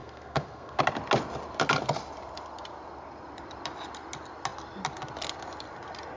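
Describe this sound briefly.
A few plastic clicks and knocks as the solar light is handled against the fence.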